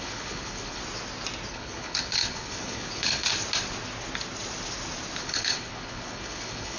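A few faint, sharp clicks in three small groups over a near-silent room, from a hot glue gun being picked up and worked against a fabric lampshade.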